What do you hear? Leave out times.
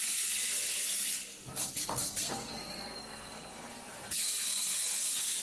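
Aluminium heat-exchanger core builder machine working.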